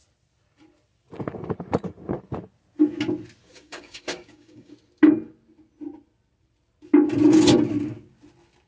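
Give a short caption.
A couple of faint paintbrush strokes on a wall.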